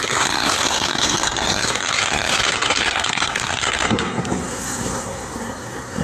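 Fireworks crackling, a dense rapid string of small pops, cutting off sharply about four and a half seconds in. After it comes a quieter steady hiss from a ground fountain firework spraying sparks.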